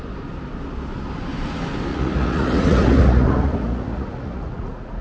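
A van drives past on the road alongside. Its engine and tyre noise swells to a peak about three seconds in, then fades away.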